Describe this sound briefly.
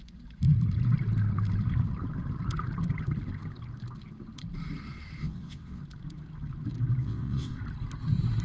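Scuba diver breathing through a regulator underwater: a short hissing inhale.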